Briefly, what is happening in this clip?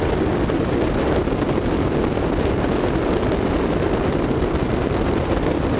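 A car cruising at a steady speed: a constant rush of wind and road noise that does not change.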